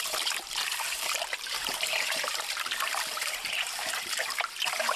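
Water trickling and splashing in many small, irregular drips and splashes.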